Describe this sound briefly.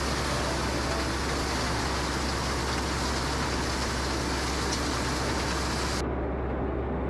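Rice combine harvester running steadily while cutting paddy: a loud, even engine-and-machinery drone with faint steady whines from the moving parts.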